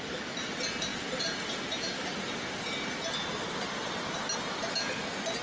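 Cowbells on grazing cows clinking irregularly over the steady rush of a mountain river.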